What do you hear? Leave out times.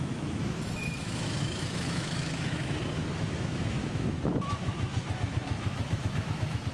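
Street traffic of motorcycle taxis, their small motorcycle engines running with a low rumble.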